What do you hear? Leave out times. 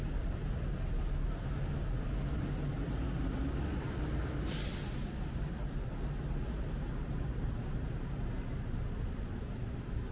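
City street traffic on wet roads: cars and SUVs idling and passing, a steady low rumble.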